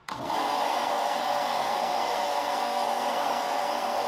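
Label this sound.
belt sander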